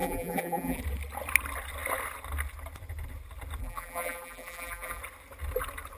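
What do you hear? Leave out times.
Seawater sloshing and splashing around a camera at the surface as a surfer paddles a surfboard, over a steady low rumble.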